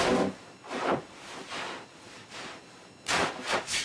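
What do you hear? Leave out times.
Harsh, heavily processed screaming mixed with banging noise, coming in irregular loud bursts.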